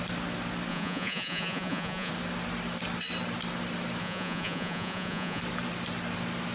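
Small clicks and clinks of eating by hand from a plate of rice and mussels. There is a quick cluster about a second in and a sharper single click about three seconds in, over a low steady hum.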